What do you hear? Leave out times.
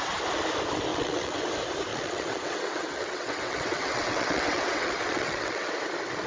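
Atlantic surf breaking offshore and washing up a sandy beach: a continuous rushing wash that swells louder a couple of times as waves come in.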